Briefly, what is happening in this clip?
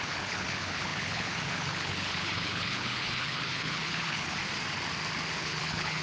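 Water-wall fountain: streams of water pouring from spouts on a stone wall and splashing into a shallow pool, a steady rushing splash.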